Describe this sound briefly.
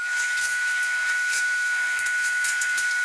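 MIG welding on steel: the arc crackles and sizzles in a run of short and longer bursts, starting and stopping as the torch is triggered, while steel tubing is tack- and stitch-welded to a truck frame rail.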